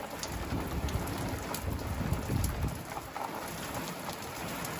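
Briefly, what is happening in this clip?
Steady rain falling, with thunder rumbling several times.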